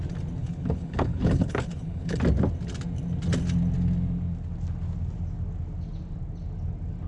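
Pickup truck engine idling steadily, with a run of clattering, clinking knocks between about a half and three and a half seconds in as fishing gear in the truck bed is handled.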